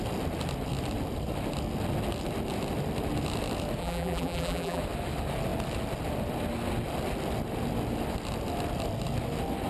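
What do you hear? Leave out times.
Steady rush of wind buffeting the microphone of a bike-mounted camera on a track bicycle racing at speed around a wooden velodrome.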